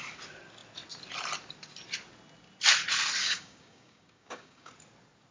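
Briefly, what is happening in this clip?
A cardboard fast-food carton being handled and pulled open.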